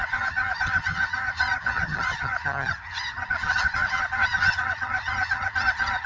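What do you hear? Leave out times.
A large flock of snow geese calling overhead, a dense steady mass of honking.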